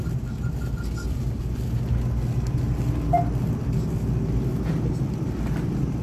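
Shopping cart wheels rumbling steadily over the store floor as the cart is pushed along. A faint row of short beeps sounds in the first second, and a single brief beep about three and a half seconds in.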